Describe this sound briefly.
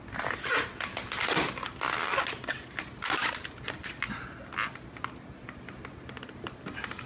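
A long inflated modelling balloon being twisted and squeezed by hand to shape a balloon dog's head.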